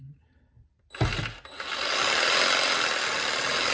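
DeWalt 20V cordless reciprocating saw with a fine-tooth metal-cutting blade starting up with a knock about a second in, then running steadily as it saws through a PVC drain pipe.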